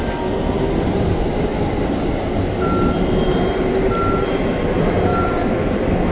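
JR Central 313 series electric train pulling out along the platform: a steady rumble of wheels on rails, with a few faint short tones over it. The sound cuts off suddenly near the end.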